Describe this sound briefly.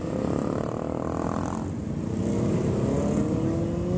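A procession of sportbikes riding past one after another, several engines overlapping, each rising and falling in pitch as it revs and passes.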